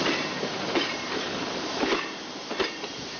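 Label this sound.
train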